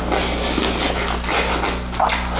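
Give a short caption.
Close-up eating sounds: biting into a sauce-dipped corn on the cob and chewing it, with many short mouth clicks throughout.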